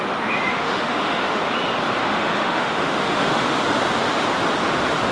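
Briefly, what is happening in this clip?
Woodland ambience with small birds chirping briefly a few times.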